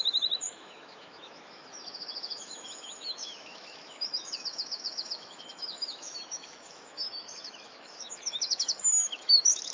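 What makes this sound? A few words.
bird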